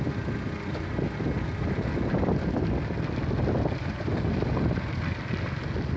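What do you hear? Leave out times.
Motorcycle engine coming in abruptly and running as the bike rides along.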